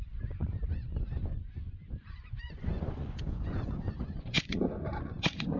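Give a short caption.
A flock of wild geese honking overhead, with wind buffeting the microphone.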